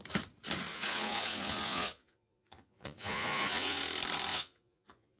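A power tool runs in three bursts of a second or so each, spinning on and tightening the wheel's lug nuts.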